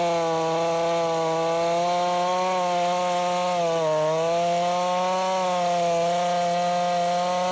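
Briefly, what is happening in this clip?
Ported Stihl 066 two-stroke chainsaw with a 36-inch bar and .404 chain cutting through a stack of oak railroad ties.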